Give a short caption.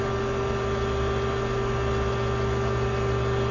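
A faint, steady electrical hum made of several fixed tones.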